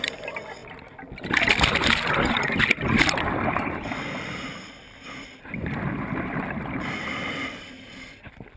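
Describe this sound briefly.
A scuba diver breathing through a regulator underwater.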